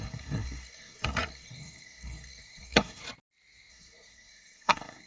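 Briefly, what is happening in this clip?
Raw chicken wing pieces being handled over an aluminium tray.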